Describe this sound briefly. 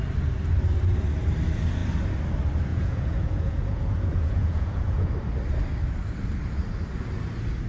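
Steady low rumble and road noise of a moving vehicle, heard from inside as it travels along a city street.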